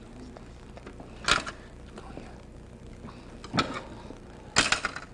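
A few short clicks and knocks from dissecting scissors and hands working a fish in a metal tray, over a faint steady hum.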